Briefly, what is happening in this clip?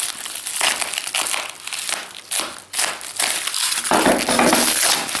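Plastic bubble wrap crinkling and crackling as a small package is cut and pulled open by hand, a dense run of quick, irregular crackles.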